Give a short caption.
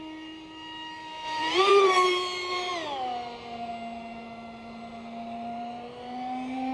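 Whine of a Fasttech 2212/6 2700 Kv brushless outrunner motor driving a three-bladed 6x3 carbon prop on a small foam RC park jet in flight. The pitch shifts up and down several times.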